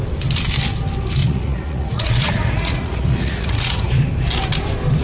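Fresh spinach leaves being torn and snapped from their stems by hand, with several short crisp rustles and snaps a second or so apart. Crickets chirp faintly behind.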